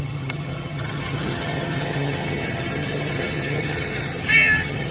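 A cat gives one short meow about four and a half seconds in, over a steady low hum.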